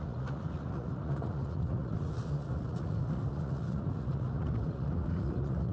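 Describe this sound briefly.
R62A subway car running on an elevated line.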